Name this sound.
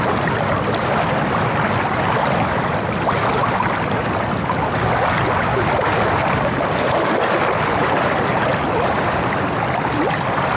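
ocean waves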